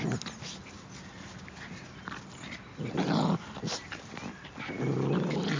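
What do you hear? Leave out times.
Two puppies play-fighting, growling and snarling in irregular bursts.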